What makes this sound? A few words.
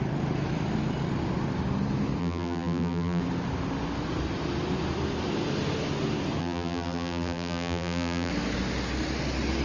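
road traffic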